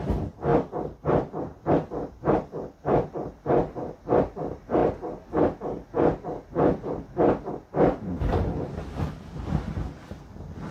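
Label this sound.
inflatable toy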